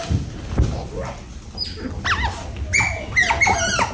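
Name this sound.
otter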